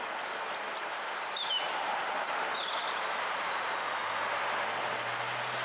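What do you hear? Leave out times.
Small songbirds chirping again and again in short falling notes over a steady background hiss.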